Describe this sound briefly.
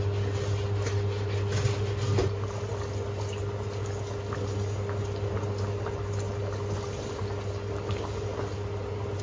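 A pot of water at a rolling boil, with a steady hum, as dry spaghetti is lowered in and stirred with tongs, giving a few light knocks against the pot.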